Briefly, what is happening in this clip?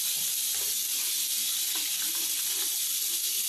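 Faucet running steadily into a bathroom sink while a sponge scrubs the basin, with a few light scrapes and knocks among the water noise.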